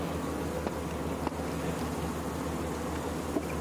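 Pickup truck engine idling steadily with a low hum, with a few faint clicks from the plow hitch being worked.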